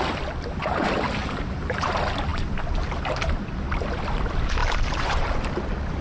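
Rubber boots wading through shallow seawater, with a splash and swish of water at each stride, about one step a second.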